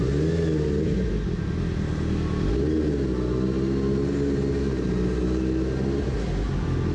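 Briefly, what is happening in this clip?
Motorcycle engine running at low speed.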